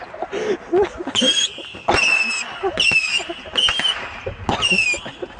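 Firework rockets going off one after another: about five short, high whistles with several sharp cracks among them.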